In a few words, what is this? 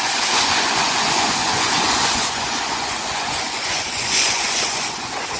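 ocean waves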